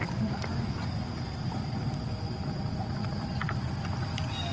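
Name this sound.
insect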